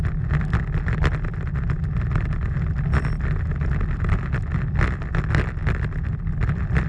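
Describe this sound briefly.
Wind buffeting the microphone of a camera moving along a road: a steady low rumble with frequent small crackles.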